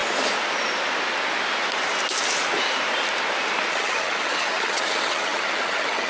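Leaves and stems rustling as a person pushes through dense undergrowth, over a steady outdoor hiss, with three sharp snaps; the loudest comes about two seconds in.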